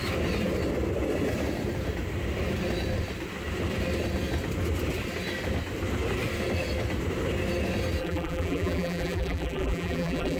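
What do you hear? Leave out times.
Freight train tank cars rolling past close by: a steady, loud rumble of steel wheels on the rails, with scattered clicks from the wheels.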